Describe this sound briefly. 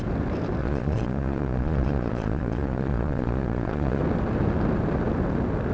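Parkzone Radian electric glider heard from its onboard camera: steady wind rush and propeller noise with the whine of its brushless motor.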